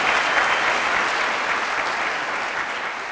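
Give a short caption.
Audience applause.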